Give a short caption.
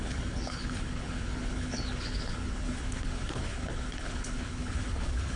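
Light rain pattering, with scattered drops striking close by, over a steady low rumble.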